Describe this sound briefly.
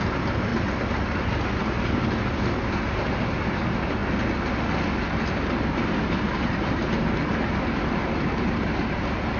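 HO scale model goods train running along the track: a steady whirring and rolling noise from the locomotive motors and wagon wheels, with light clicks as the wheels pass over the rail joints.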